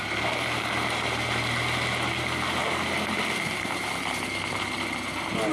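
JCB backhoe loader's diesel engine running as the machine drives up, with wind on the microphone; its steady low note drops away about three and a half seconds in. Just before the end a louder sound with a falling pitch begins.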